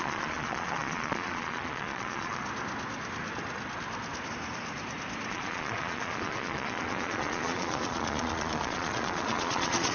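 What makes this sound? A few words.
ornithopter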